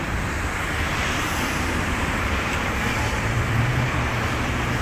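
Street traffic: steady road noise of passing vehicles, swelling once about a second in. A low engine hum joins about three seconds in.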